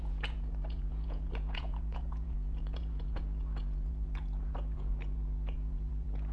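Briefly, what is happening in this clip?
Biting and chewing a soft filled bread bun: small mouth clicks scattered throughout.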